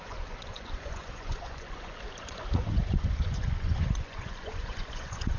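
Stream water running steadily, with irregular bursts of low rumble in the second half.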